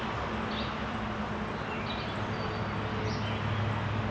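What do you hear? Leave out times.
Steady wash of distant road traffic with small birds chirping briefly now and then.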